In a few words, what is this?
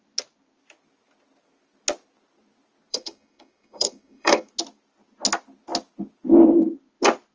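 magnetic balls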